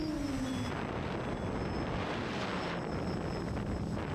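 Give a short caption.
Armattan FPV quadcopter in flight, its brushless motors and propellers whining over a steady rushing noise.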